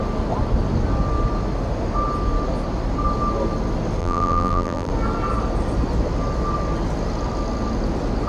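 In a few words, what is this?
reversing alarm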